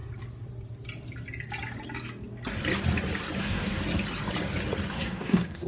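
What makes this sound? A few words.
water tap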